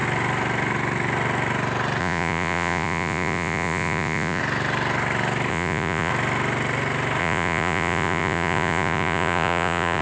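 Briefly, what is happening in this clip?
A motor running steadily with a constant, even drone and no changes in pace.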